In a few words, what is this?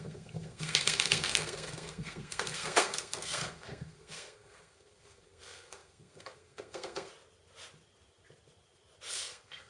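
dog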